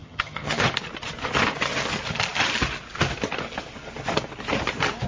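Paper grocery bag and packaging rustling and crinkling irregularly as items are handled and unpacked, starting about half a second in after a brief quieter moment.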